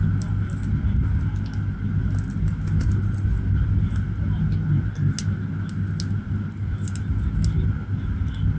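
Soft crinkles and irregular small clicks of folded coffee sachet strips being handled and folded between the fingers, over a steady low hum.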